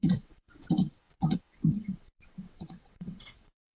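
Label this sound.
computer keyboard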